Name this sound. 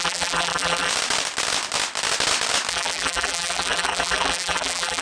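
firework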